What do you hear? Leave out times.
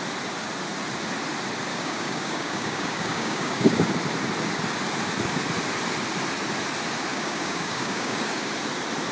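A flooded brook's muddy water rushing steadily over a low concrete weir.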